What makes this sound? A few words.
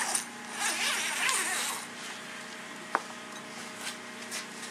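plastic sheet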